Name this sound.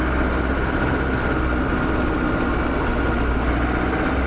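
car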